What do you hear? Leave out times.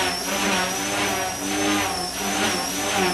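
Micro collective-pitch RC helicopter with brushless main and tail motors, hovering. The motors give a high steady whine that wavers slightly in pitch, over the fluttering buzz of the spinning rotor blades.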